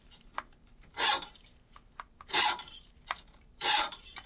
metal wires scraping
guitar strings scraping
metal, scrape, scraping, steel, ting, wires